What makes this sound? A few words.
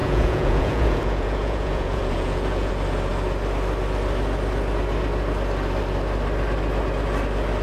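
log truck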